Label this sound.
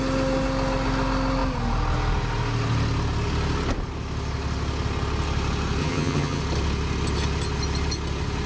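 truck engine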